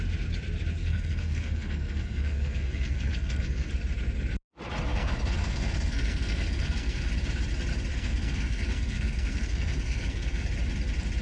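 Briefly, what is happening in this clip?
New Holland 3630 tractor's three-cylinder diesel engine idling steadily.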